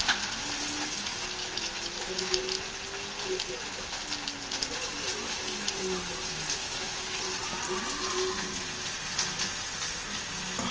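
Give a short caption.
A skunk chewing strawberry, with small wet clicks and smacks scattered over a steady hiss.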